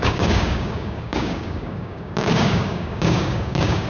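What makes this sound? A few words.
fireworks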